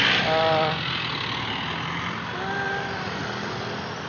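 Street traffic: vehicle engines running and idling steadily, with one louder vehicle passing in the first second.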